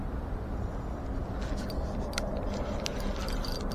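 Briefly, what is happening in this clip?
Fishing reel being cranked to bring in a hooked fish.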